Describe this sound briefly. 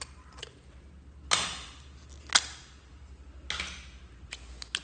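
Slime handled by hand and plastic slime containers worked over a glass bowl: scattered wet squelches, clicks and taps.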